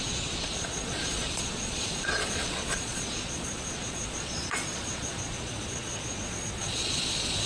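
Insect trilling steadily, a fast pulsed high note that runs on without a break. A few light clicks and knocks sound over it, the sharpest about four and a half seconds in.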